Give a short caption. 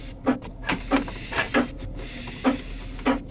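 A screw being driven into a printer's sheet-metal chassis with a hand screwdriver.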